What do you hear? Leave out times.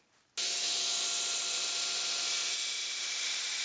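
Belt grinder running with a steel knife blade held against the abrasive belt on the flat platen, grinding in a bevel: a steady loud hiss of belt on steel over a constant machine hum.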